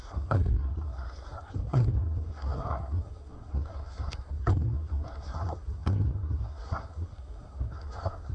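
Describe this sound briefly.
Outrigger canoe being paddled, heard from low on the hull.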